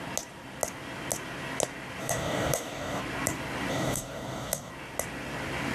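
Ten sharp clicks of light taps on a small plastic vial, about two a second with a couple of slightly longer gaps, as a tarantula sling is tapped out of it into its new container.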